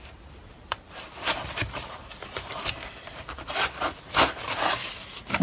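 Rustling and scraping of paper and cloth as the signatures of a hand-sewn journal are handled and turned over, with thread drawn through the sewing holes. Short, scattered rustles after about a second of near quiet.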